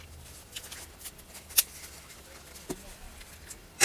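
Small plastic sauce packet crinkling and crackling in the hands as it is squeezed out, a few sharp crinkles, the loudest pair near the end.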